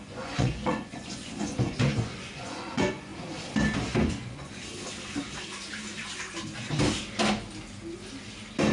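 Dishes being washed up at a kitchen sink: scattered clinks and knocks of crockery and utensils against each other and the sink, with the loudest pair near the end, over running tap water.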